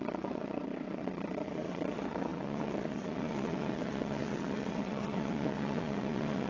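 Cessna 172's piston engine and propeller running steadily, heard from inside the cabin, growing a little louder from about one and a half seconds in.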